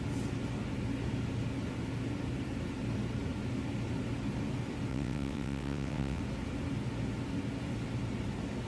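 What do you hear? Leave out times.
Steady low hum inside a CTrain light-rail car standing at a station platform, from the car's onboard equipment running, with a few faint clicks.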